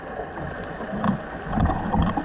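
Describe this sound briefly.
Underwater noise from a scuba dive: a diver's regulator breathing.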